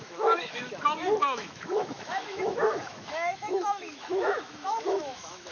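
A dog yelping and whining excitedly in short, repeated calls, about once or twice a second.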